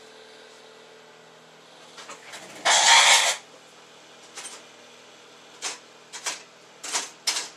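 Workbench handling noises: a loud scraping rustle lasting under a second about three seconds in, then a run of light clicks and knocks, over a steady low hum.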